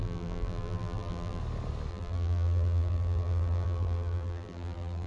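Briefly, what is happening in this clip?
Outdoor condensing unit of a 1.5-ton R-410A split air-conditioning system running up close: a loud, steady low rumble of the compressor and condenser fan moving air, with a faint steady whine above it.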